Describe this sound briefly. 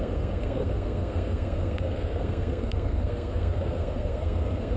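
Wind buffeting an outdoor camera microphone as a steady low rumble.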